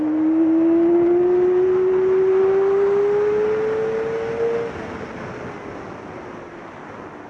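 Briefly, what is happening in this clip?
Yamaha R6 sport bike's inline-four engine at speed on track, with wind rush.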